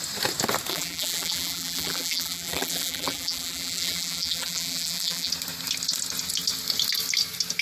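A piece of fried chicken reheating in a little hot oil in a wok, sizzling with a steady run of small crackles and pops.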